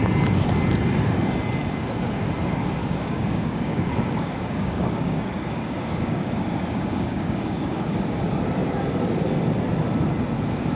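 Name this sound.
jet engine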